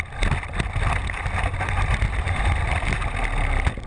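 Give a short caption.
Onboard audio from a Team Associated SC10 4x4 electric RC short-course truck on a dirt track.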